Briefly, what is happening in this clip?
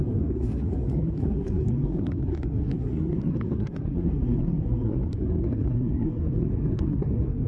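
Boeing 737 jet engines at takeoff thrust, heard from inside the cabin as a loud, steady roar.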